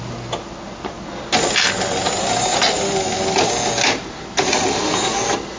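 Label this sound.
espresso machine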